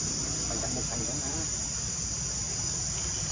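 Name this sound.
insects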